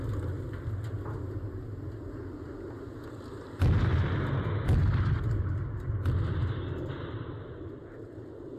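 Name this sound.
explosion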